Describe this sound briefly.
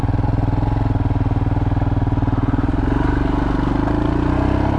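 Royal Enfield Himalayan's single-cylinder engine pulling away from a slow, beating idle and accelerating.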